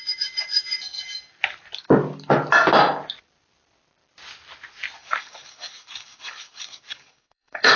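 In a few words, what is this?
wire brush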